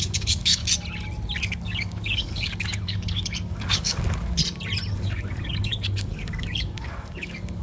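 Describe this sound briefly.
A flock of budgerigars chattering and chirping, many short high calls overlapping without a break.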